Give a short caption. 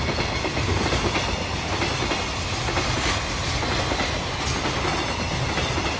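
Freight train of container wagons rolling past at speed, wheels clacking over the rail joints.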